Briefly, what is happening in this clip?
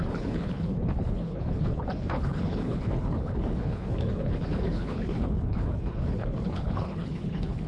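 Wind buffeting the microphone over water sloshing and splashing around a paddle kayak as it is paddled.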